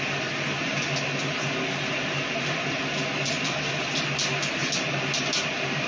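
Whole cumin seeds, a dried red chilli and a bay leaf crackling and spitting in hot oil in a kadai: sharp pops, several a second, start about halfway through. Under them, a steady hiss with a low hum.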